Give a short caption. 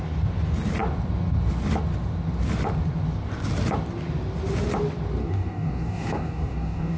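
Kitchen knife slicing cabbage into thin shreds.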